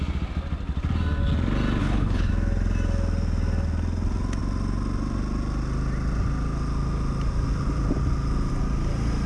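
Motorcycle engine running steadily as the bike rides along, heard from on the bike. A thin steady whine sits above the engine note in the second half.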